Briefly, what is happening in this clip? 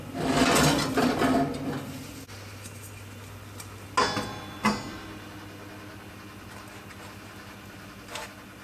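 Kitchen handling sounds.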